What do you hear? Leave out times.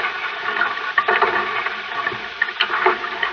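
Water splashing and lapping against the hull of a sailboat under way, with scattered clicks.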